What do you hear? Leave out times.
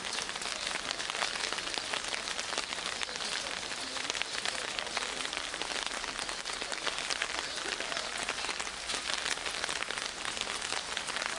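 Steady rain falling, heard as a dense, even patter of drops.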